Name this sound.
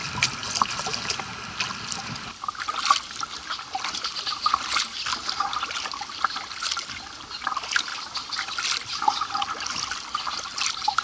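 weir water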